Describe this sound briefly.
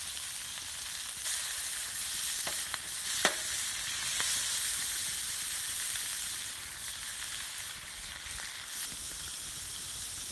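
Food frying in a steel pan over an open wood fire.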